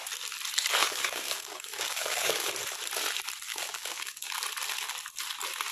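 Clear plastic wrapping crinkling and rustling as a packaged set of bangles is unwrapped by hand: a soft, irregular crackle.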